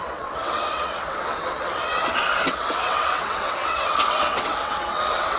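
Steady din of a large flock of hens clucking and calling together in a poultry house, with a couple of light knocks.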